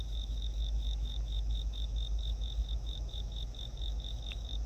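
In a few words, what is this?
cricket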